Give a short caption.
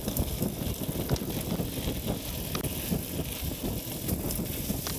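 Mountain bike riding over a rough dirt track: rumbling tyres and a rattling frame and parts, with frequent small knocks, and wind buffeting the microphone.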